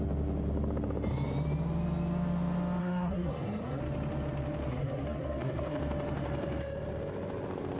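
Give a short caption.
Helicopter in flight.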